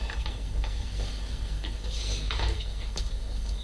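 A few faint scattered taps and soft knocks of a knife and tomato halves being handled and cut on a wooden cutting board.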